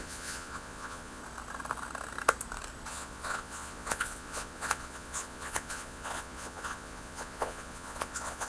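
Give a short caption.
Scissors snipping off the ends of paper strips.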